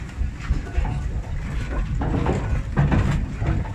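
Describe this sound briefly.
Steam roller's steam engine running close by: a steady low rumble with irregular clicks and knocks from its moving parts.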